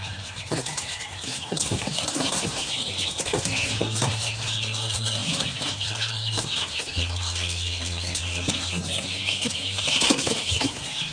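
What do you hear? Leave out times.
A flock of young heritage chickens peeping and clucking together, a dense, continuous chatter of many short calls.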